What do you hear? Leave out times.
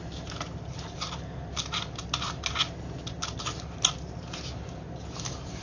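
Minolta XG-1 35mm film SLR body being handled and turned in the hands: scattered small clicks and taps of metal and plastic over a low steady hum.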